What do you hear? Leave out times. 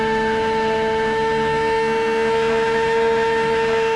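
A radio-controlled model airplane's motor and propeller, heard close up from a camera on board the flying plane.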